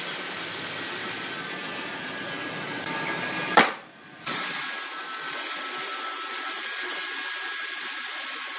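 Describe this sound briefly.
Bandsaw mill blade running steadily through a large block of red hardwood, a constant sawing hiss with a thin high whine.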